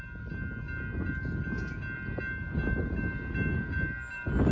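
Railroad grade-crossing warning bell ringing steadily while the gates are down and the lights flash, over a gusty low rumble of wind on the microphone.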